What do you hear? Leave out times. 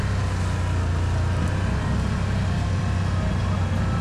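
ATV engine, likely the Can-Am Outlander 1000's V-twin, running at low speed.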